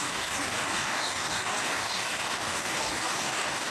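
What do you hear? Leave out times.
Steady rush of a stream or small waterfall, with many small birds chirping high over it in short, thin calls scattered throughout.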